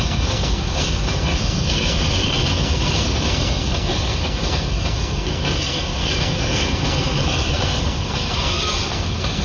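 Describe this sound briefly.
A train rolling past close by: steady, loud wheel-on-rail noise with repeated clicks from the wheels.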